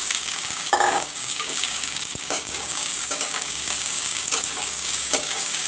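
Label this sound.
frying onions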